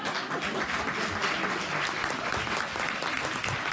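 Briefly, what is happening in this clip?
Audience applause, a dense patter of many hands clapping.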